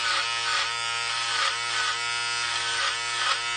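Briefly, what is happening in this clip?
Electric hair clippers buzzing steadily while cutting hair, the tone wavering slightly as the blades work through the hair.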